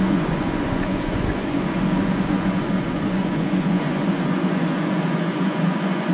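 Wet blended chili, shallot and garlic paste bubbling and sizzling in a frying pan over a gas flame, as it is sautéed dry without oil. A loud steady mechanical hum runs underneath.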